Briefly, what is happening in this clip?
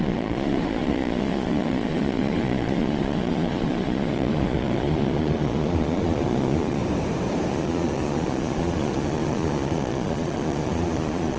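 River water rushing over shallow rapids: a steady, unbroken rush.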